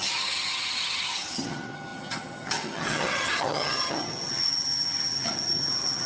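Haas VF-3 CNC vertical machining center running a program. A hiss lasts about a second near the start and a few clunks come around two to three seconds in. Then the spindle drive spins up with a rising whine that settles into a steady high whine.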